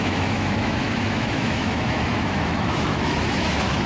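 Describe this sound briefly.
Wet-road traffic in the rain: cars swish past one after another, each swelling and fading, over a steady hiss of rain.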